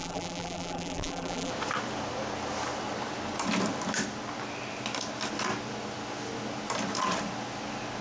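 Scattered light plastic clicks and taps, about ten spread over several seconds, from a hand handling cassette cases, over a steady hiss with a faint low hum.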